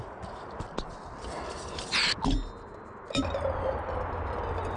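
Several sharp knocks of camp gear set down on a wooden picnic table. From about three seconds in, a steady pour of water from an insulated bottle into a small Jetboil cooking pot.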